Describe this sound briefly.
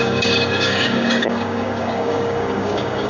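Small metal clinks and scrapes from handling a brass oil lamp burner while a cloth wick is worked into its wick tube.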